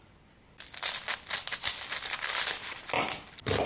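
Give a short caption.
Kitchen knife cutting fresh tomatoes and a red onion on a wooden chopping board: a single knock, a quiet pause.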